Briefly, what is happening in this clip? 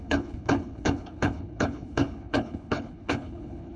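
JCB 3DX backhoe loader's diesel engine running steadily under load.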